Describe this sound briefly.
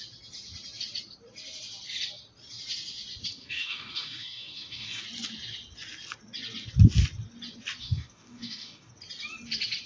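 Small birds chirping busily, many short overlapping calls.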